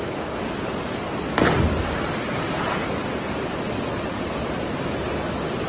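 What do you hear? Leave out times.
Jungle stream water rushing and splashing over rocks, a steady wash of noise.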